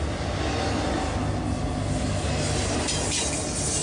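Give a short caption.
Double-stack intermodal well cars of a freight train rolling past close by, a steady rumble of wheels on rail. Brief high-pitched wheel squeals rise out of it several times.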